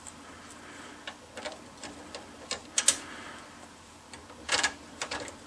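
Scattered light clicks and ticks of small fan-mounting screws being handled, with a few louder clicks about two and a half seconds in and near four and a half seconds in.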